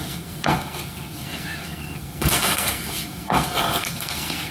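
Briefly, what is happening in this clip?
Paperback books handled on a tabletop: several short bursts of paper rustling as pages and covers are turned and closed, with two sharp taps as a book is set down.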